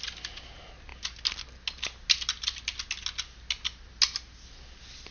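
Computer keyboard being typed on: irregular runs of key clicks as a login name and password are entered.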